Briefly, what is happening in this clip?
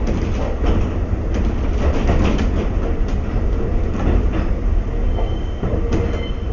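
Konan Railway 7000 series electric train car (ex-Tokyu 7000) running along the line, heard from inside the car: a steady rumble with wheel clicks over rail joints.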